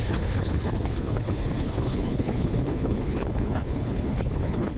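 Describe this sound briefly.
Steady wind noise buffeting a handlebar-mounted camera's microphone while riding, with a low rumble underneath.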